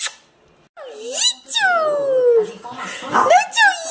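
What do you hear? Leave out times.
A small white dog whining in a run of long, drawn-out cries, most of them sliding down in pitch.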